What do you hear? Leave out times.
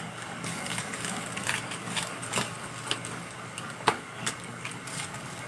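Water poured from a plastic bucket over a wet dog, splashing and dripping onto concrete, with scattered small clicks and taps.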